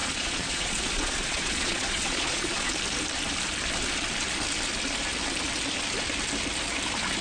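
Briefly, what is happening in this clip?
A water fountain splashing and trickling steadily.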